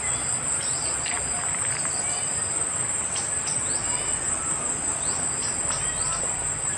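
A steady high-pitched insect chorus of crickets or similar insects, with short, rising bird chirps and calls scattered over it.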